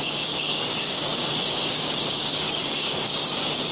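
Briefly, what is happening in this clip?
Dense high-pitched squeaking and chattering from a roosting colony of straw-coloured fruit bats.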